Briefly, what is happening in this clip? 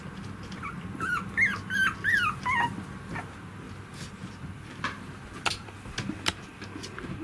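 Three-week-old poodle puppies squeaking and whimpering in short, high calls that slide up and down.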